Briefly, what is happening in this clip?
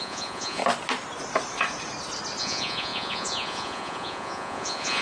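Long thin wooden rolling pin knocking a few times against a round wooden board as dough is rolled out, with birds chirping faintly in the background.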